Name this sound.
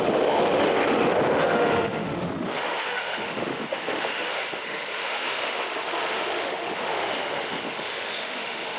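freight train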